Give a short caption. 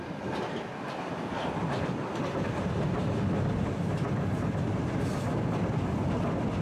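Vienna U-Bahn metro trains running past on the open track, steel wheels on rails.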